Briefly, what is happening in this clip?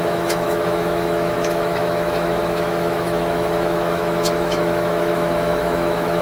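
Steady mechanical hum with several even tones, under a few brief sharp clicks of tools and parts being handled.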